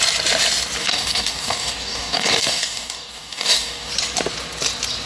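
A hand rummaging through folded paper slips in a plastic jar: a string of short paper rustles and crinkles, the loudest about two and a half seconds in.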